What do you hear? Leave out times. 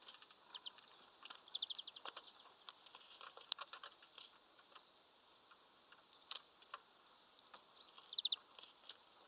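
Small birds at a seed feeder, mainly greenfinches: frequent short, high chirps and twitters, mixed with small pecking clicks.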